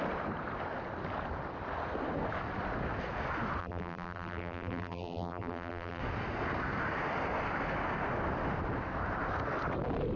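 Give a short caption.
Seawater rushing and splashing around a surfboard, with wind buffeting the action camera's microphone as the surfer paddles through the surf.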